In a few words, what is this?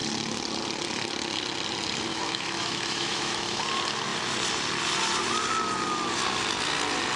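go-kart engine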